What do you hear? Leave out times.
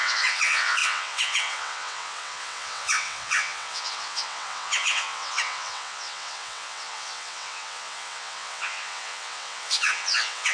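Wild birds calling.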